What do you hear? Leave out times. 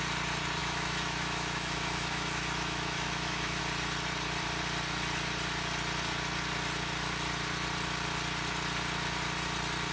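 Small gasoline engine of a pressure washer running steadily at constant speed under load.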